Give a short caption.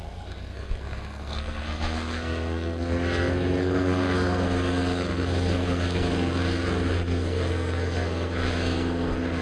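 Britten-Norman BN-2 Islander's twin propeller engines being run up to full power for takeoff.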